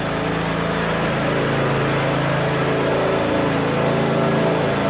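A motor running steadily, its hum shifting slightly in pitch.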